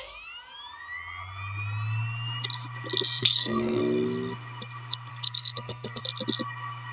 Sound effects > Other mechanisms, engines, machines
1TB Seagate HDD Startup Sound
The sound of my 1 TB of Seagate HDD Starting up. Recorded from my phone TECNO SPARK 20C.